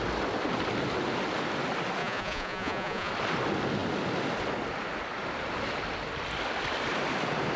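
Lake Superior surf breaking and washing up the beach in a steady rush, mixed with wind buffeting the microphone.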